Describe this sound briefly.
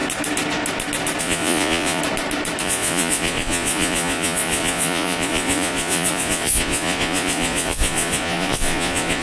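PicoSure picosecond laser firing over and over on tattooed skin.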